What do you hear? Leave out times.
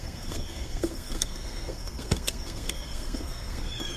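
Light, scattered clicks of hands pressing a wire into a car's rubber door seal and plastic trim, over a steady high tone.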